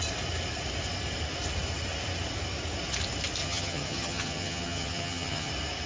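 A steady low hum, with a few faint clicks and taps about three to three and a half seconds in.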